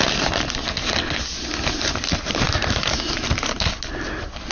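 Trading card pack wrapper crinkling as the pack is opened and the cards are handled: dense crackling in the first second or so, then sparser, quieter crackles and clicks.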